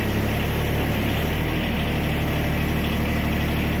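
John Deere 1023E compact tractor's three-cylinder diesel engine running steadily just after a cold start, heard inside a shed.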